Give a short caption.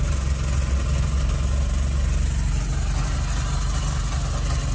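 Harbor Freight Predator 212cc single-cylinder engine running inside the car's cabin, driving a generator; it grows a little louder.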